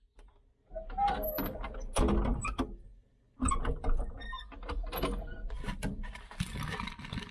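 Metal clanks, knocks and scrapes of a wood-burning firebox's door being worked open, with the loudest knock about two seconds in. Near the end comes the scrape of a split oak log being shoved into the firebox.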